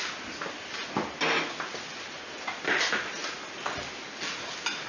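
A knife cutting a toasted sandwich on a plate: a few sharp clinks and scrapes of the blade against the plate, the loudest about one and a half seconds in and another about three seconds in.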